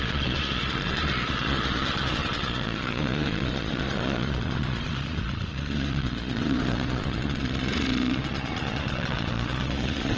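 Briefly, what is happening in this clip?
Two-stroke 125 cc motocross bike engine (KTM SX 125) running at low, fairly steady revs while ridden slowly.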